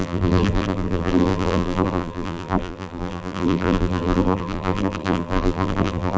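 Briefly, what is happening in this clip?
Enduro mountain bike ridden over rough, stony trail.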